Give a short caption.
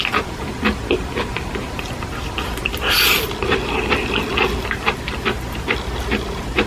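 Chewing a mouthful of crunchy, lightly sautéed zucchini noodles in pesto: many small wet clicks and crunches.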